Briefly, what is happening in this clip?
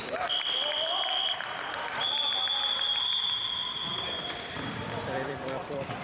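Basketball game in an echoing sports hall: a ball bouncing on the hardwood court under players' voices calling out.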